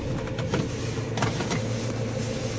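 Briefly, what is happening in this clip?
A few scattered clicks and knocks.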